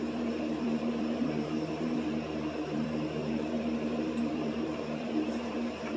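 Steady electrical hum with a whir of air from a running appliance, and a sharp click right at the start.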